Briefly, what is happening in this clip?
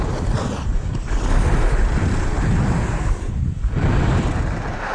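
Wind buffeting the microphone of a skier's moving camera, mixed with the hiss and scrape of skis running on packed snow, rising and falling with the turns.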